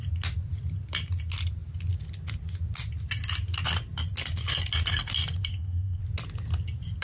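Small plastic parts of a Hasbro Quad Drive Vanish Fafnir F7 Beyblade being handled and snapped together: scattered light clicks and rattles, one sharper click about two and a half seconds in, then a busy stretch of clicking and scraping.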